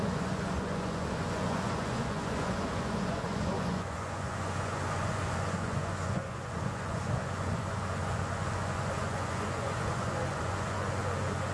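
Steady drone of a passenger ferry's engines under way, mixed with wind and water noise; the drone deepens about three and a half seconds in.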